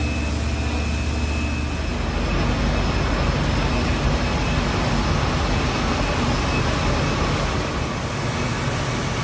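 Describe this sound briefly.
An engine running steadily under a constant hiss.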